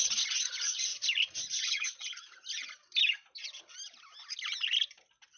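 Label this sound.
budgerigar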